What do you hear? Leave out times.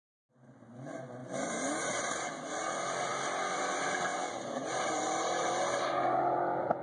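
A Fox-body Ford Mustang doing a burnout: the engine revs up and down over and over while the rear tyres squeal and scrub.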